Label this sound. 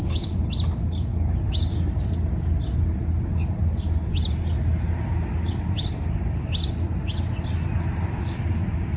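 animal chirps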